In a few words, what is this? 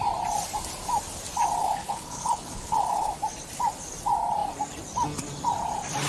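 dove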